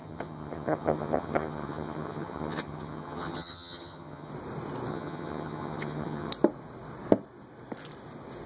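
Evergo Emperor ceiling fan motor being turned by hand on its stiff bearings as WD-40 is worked in: a steady running noise with scattered clicks and knocks from handling, and a short hiss a few seconds in.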